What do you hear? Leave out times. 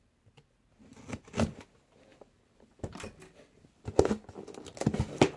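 Packing tape on a cardboard box being slit with a razor blade and pulled off: scattered scrapes, clicks and tearing.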